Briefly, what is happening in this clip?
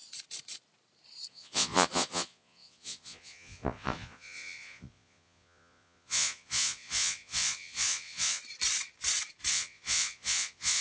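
Wet sanding with 800-grit paper on a paper hole puncher's base: a faint, steady rubbing of back-and-forth strokes.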